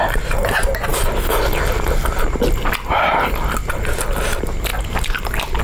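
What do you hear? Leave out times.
A person eating river lobster and spicy noodles close to the microphone: chewing and crunching, with many short wet clicks and cracks.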